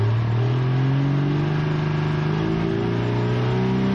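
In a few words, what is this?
tractor engine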